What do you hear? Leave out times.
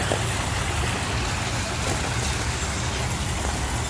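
Water running and trickling over the stones of a small garden waterfall into a pond.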